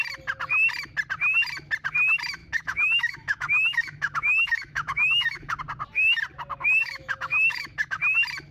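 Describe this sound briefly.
Grey francolin calling loudly.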